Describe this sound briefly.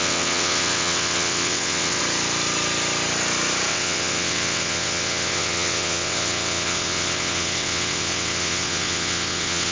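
Portable diesel generator engine running with a hard, rapid clatter after its injection pump has been bled of air.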